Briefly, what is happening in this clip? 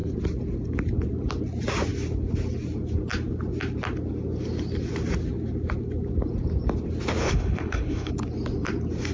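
Bubbles of a large 225-bubble silicone pop-it fidget toy being pressed in with the fingertips, making irregular soft pops and clicks, a few sharper than the rest.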